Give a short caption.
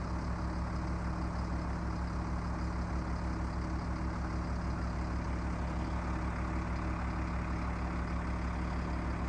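The diesel engine of a 2000 Sterling vacuum truck running steadily, a constant low engine note that holds the same pitch and level throughout.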